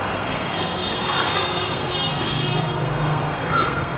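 Outdoor garden ambience: a steady thin high-pitched whine, a couple of short falling bird chirps, and a low engine hum from a distant vehicle swelling in the middle.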